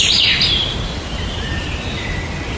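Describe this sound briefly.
Songbird singing.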